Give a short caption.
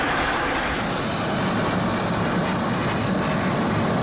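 Model turbine jet engines on RC jets: a steady rushing exhaust noise with a thin, high whine that glides down and back up in pitch as the jets pass low and come in to land.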